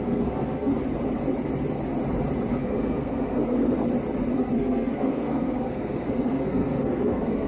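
Steady cabin noise inside an Airbus A320neo in flight: an even, low rush of airflow and engine noise from the Pratt & Whitney PW1100G geared turbofans, heard from a window seat.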